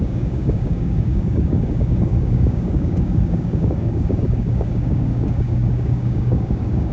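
Steady low drone of a car cruising at highway speed, heard inside the cabin: tyre and engine rumble with a low hum.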